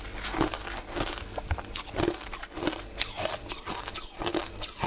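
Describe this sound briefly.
Ice chunks dusted with matcha powder being bitten and chewed: a dense, continuous run of crisp crunches.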